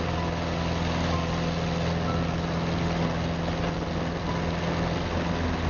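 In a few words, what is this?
airplane engine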